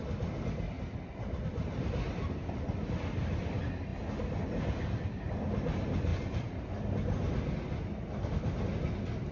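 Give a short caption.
Container freight train's flat wagons rolling past at close range: a steady rumble of wheels on rail with clacks repeating at an even rhythm as the bogies pass.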